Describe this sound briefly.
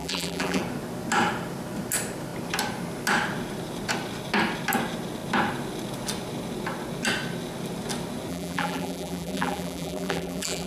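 Small open-end steel wrench clicking and tapping against the nut and rod end as a threaded steering rod end is tightened into its bracket.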